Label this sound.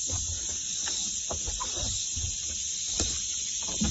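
fishing rod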